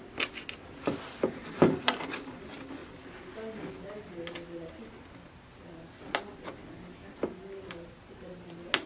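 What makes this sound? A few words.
metal parts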